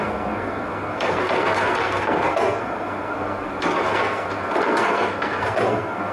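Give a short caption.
Kodak Carousel slide projectors running.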